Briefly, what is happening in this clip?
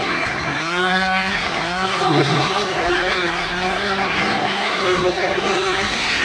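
The two small model engines of a four-wing (quadruplane) control-line model plane running steadily as it flies in circles. Their pitch keeps rising and falling as the plane passes round the circle.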